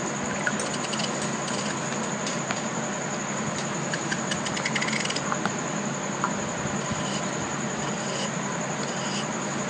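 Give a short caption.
Knife cutting a raw peeled potato, held in the hand, into fry sticks: scattered small clicks and taps as the blade goes through and the sticks drop into a tub of water. A steady thin high whine and a low hum run underneath.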